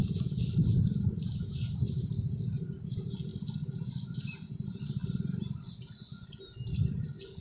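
Small birds chirping in short quick series, several times, over a low steady rumble.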